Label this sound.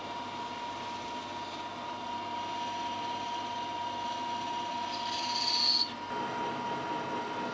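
metal lathe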